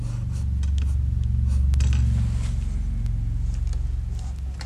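Wooden pencil scratching on paper in short strokes as lines are sketched, over a steady low hum.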